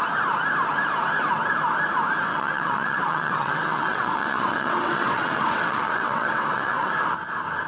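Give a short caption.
Fire engine siren on a Mercedes Econic turntable ladder sounding a rapid yelp as the appliance responds through traffic.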